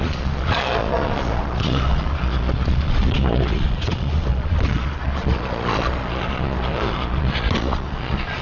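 Nike True Grip basketball bouncing, a string of sharp impacts at uneven intervals of roughly half a second to a second and a half.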